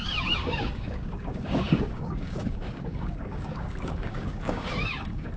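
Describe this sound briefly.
Steady low wind rumble on the microphone aboard a small boat on open water.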